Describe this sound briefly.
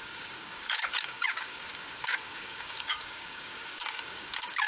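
Sharp clicks and light clatter from handling a circuit board and a soldering iron on a workbench.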